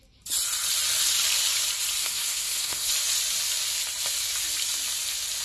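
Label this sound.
frying fish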